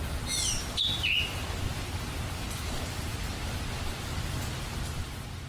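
A bird's chirps, a few quick calls falling in pitch about half a second in, over a steady rushing noise that fades out near the end.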